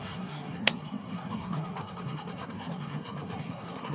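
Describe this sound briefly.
Coloured pencil scratching softly across paper as a page is coloured in, with a few sharp light clicks along the way. A steady low hum sits underneath.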